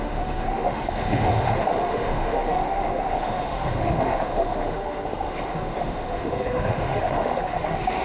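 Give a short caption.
Scuba breathing heard underwater: a steady bubbling rumble of exhaled air from divers' regulators.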